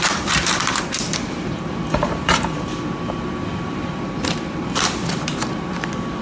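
Black plastic pasta server clicking and scraping against a metal pan and baking tray as cooked penne is scooped and dropped in. A quick run of sharp clicks at the start, then a few scattered taps.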